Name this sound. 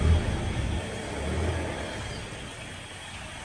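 pressure washer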